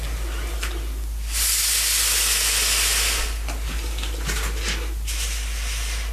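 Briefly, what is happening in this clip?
Air blown through a long plastic tube with a nozzle onto wet acrylic paint, heard as several spells of hiss.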